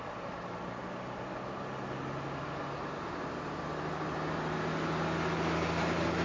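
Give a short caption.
Diesel buses driving past, their engines running.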